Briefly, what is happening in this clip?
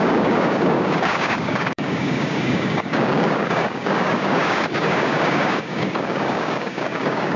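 Romet Router City Line 50 scooter, bored out to 72 cc with an aftermarket variator, accelerating at full throttle; the engine noise is mixed with heavy wind rush on the microphone.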